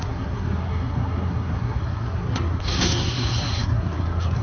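Steady low machine hum, with a short hiss of water spraying from a sink hose about three seconds in as the last sand fines are rinsed out of a glass pycnometer flask.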